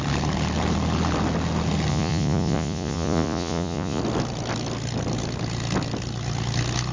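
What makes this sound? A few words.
aircraft engine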